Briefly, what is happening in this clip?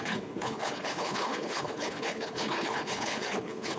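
Scraper on a long handle scraping old foam off a fiberglass boat bottom in quick, repeated strokes, with a steady low hum underneath.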